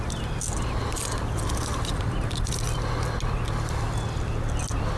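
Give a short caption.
Scattered light clicks and ticks as a plastic crankbait and its treble hooks are handled against a freshwater mussel's shell, over a steady low rumble.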